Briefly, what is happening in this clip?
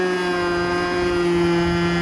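Model aircraft glow engine, running on methanol fuel with nitromethane, turning its propeller.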